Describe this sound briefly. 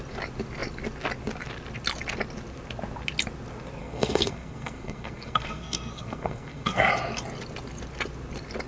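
Close-miked chewing of food: faint, irregular wet mouth clicks and soft crunches, with a few louder bites.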